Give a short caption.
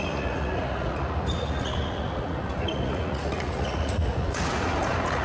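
Badminton rally: sharp smacks of a racket hitting the shuttlecock.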